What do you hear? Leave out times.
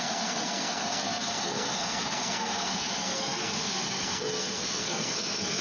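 Steam hissing steadily from standing rebuilt Bulleid West Country class Pacific No. 34027 'Taw Valley'.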